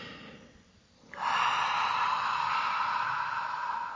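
A woman's long, audible releasing breath out through the mouth, a sigh that starts suddenly about a second in and fades over about three seconds.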